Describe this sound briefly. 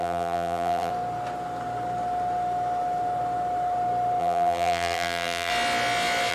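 Bench buffer running with a steady whine. A Cuban-link chain is pressed against its spinning cloth buffing wheel several times, each time giving a rushing hiss.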